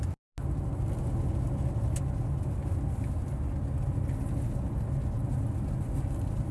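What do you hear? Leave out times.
Steady low rumble of road and engine noise inside a moving car's cabin.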